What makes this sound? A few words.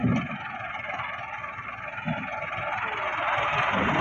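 tractor engine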